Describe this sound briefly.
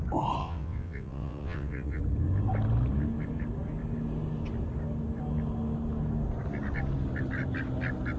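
Ducks quacking close by.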